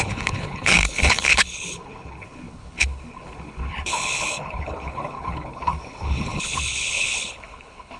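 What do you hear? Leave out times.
Scuba regulator breathing heard underwater: short hissing inhalations alternating with longer bursts of gurgling exhaled bubbles, in a slow repeating cycle.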